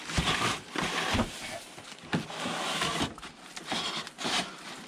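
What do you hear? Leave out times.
Cardboard box and packaging being handled and pulled at: irregular rubbing and scraping with scattered knocks.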